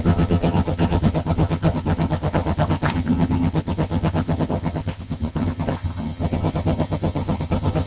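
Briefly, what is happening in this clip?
Insects chirping in a rapid, even pulse, over a steady low rumble.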